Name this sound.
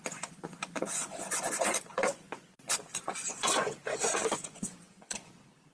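hand plane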